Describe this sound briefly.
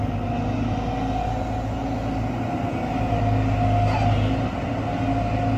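JCB tracked excavator's diesel engine running steadily as the machine digs in wet mud. A steady higher tone sits above the engine's low drone, and the level rises and falls a little.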